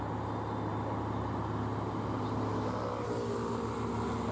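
UD Quester GWE 370 truck's diesel engine running as it rolls slowly toward the listener, growing slightly louder, with tyre hiss on wet asphalt rising about three seconds in.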